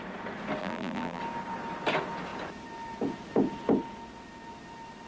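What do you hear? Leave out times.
Manual wheelchair rolling up a wooden ramp.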